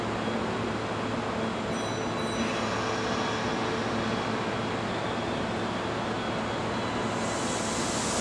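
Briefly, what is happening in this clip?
Kintetsu 30000 series Vista EX limited-express train standing at an underground platform, its onboard equipment giving a steady hum with a couple of held tones over the station's echoing ambience.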